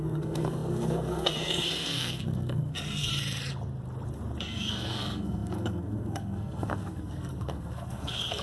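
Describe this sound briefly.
A large flock of American coots and ducks crowding on the water.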